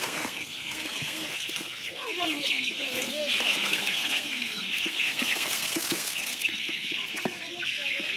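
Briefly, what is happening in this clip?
A large brood of chicks peeping constantly, many high chirps overlapping into one continuous chorus.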